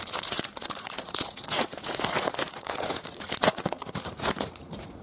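Foil wrapper of a trading card pack being torn open and crinkled by hand as the cards are pulled free, a dense crackling that dies down about four and a half seconds in.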